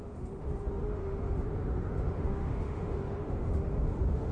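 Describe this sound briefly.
Yamaha NMAX scooter riding along.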